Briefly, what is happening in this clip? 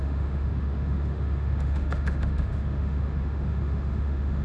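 Steady low droning hum over an even hiss, with no change throughout.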